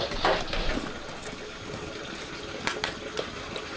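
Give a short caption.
Water splashing and pouring, with a few sharp clinks.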